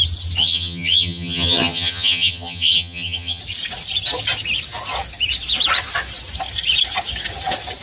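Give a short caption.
A flock of ducklings peeping: many short, high, thin calls overlapping without a break.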